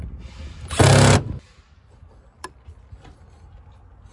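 Cordless drill/driver running in one short half-second burst about a second in, driving a mounting screw into the hydrant faceplate; a faint single click follows a second or so later.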